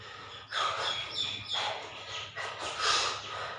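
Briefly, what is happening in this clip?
A man breathing hard while doing dumbbell push-ups.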